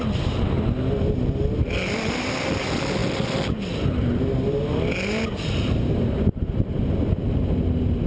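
A Toyota Starlet drift car's engine revving up and down over and over as it drifts, with its tyres squealing in stretches. There is a sharp knock about six seconds in.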